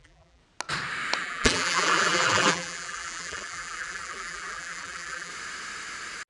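TIG welding arc on a black-coded 1.6 mm tungsten electrode at 20 A DC, struck by a Fronius MagicWave's high-frequency ignition: after about a second of silence a sharp crackle, then the arc hisses with a faint high whistle, loudest for about a second, and runs on at a steady lower hiss until it cuts off abruptly. At this low current the black electrode's arc flickers and is unstable.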